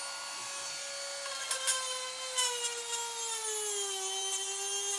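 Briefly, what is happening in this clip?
Dremel rotary tool whining at high speed.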